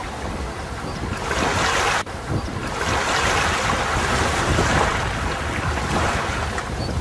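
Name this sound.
ocean waves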